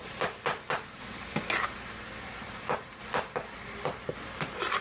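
A cooking spoon knocking and scraping against a frying pan as ground meat is stirred and broken up while it browns, a string of irregular sharp clicks, several a second at times.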